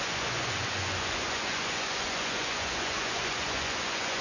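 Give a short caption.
Small waterfall and the rocky cascade below it, falling water making a steady, even rushing sound.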